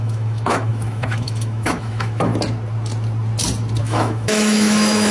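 Bar clamps clicking and knocking as they are loosened and lifted off a glued wooden workpiece, over a steady low hum. About a second before the end, a louder steady machine-like noise with a low buzzing tone takes over.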